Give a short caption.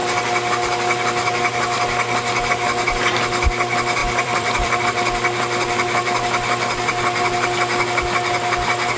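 Rebuilt Audi S4 V6, bored and stroked to nearly 3 litres, being run in on a Simtester engine stand with its valve covers off. It gives a steady mechanical hum with a fast, even clatter from the exposed camshafts and valvetrain.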